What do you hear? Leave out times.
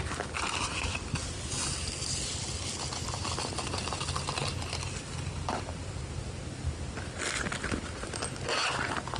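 Small plastic containers being handled and decorations poured into a glass bowl.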